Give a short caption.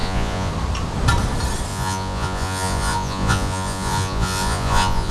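Fine 3000-grit stones of a Wicked Edge guided sharpener stroked along a cleaver's edge: repeated light scraping strokes of stone on steel. This is the fine finishing stage that polishes the bevel toward a razor edge.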